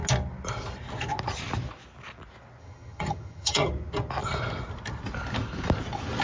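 A replacement furnace control board being pressed onto its plastic mounting standoffs: several sharp plastic clicks and snaps, the loudest about three and a half seconds in, amid rubbing and rustling of the wires as the hand works among them.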